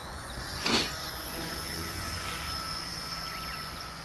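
XK K110 micro RC helicopter's electric motor and rotor running steadily as it hovers at a distance, a thin high whine over a low hum. A sharp click about a second in.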